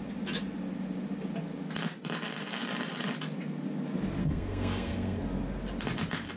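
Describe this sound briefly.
MIG welder arc crackling in four short bursts, stitch-welding holes in thin steel door sheet metal that is burning through. A steady hum runs underneath.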